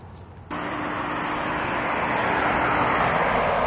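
Distant vehicle noise outdoors: a steady rush that starts suddenly under a second in, then slowly grows louder.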